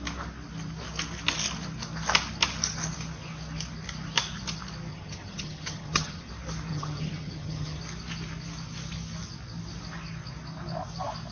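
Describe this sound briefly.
Steady high-pitched drone of insects, with scattered soft clicks and rustles of dry leaves on the ground.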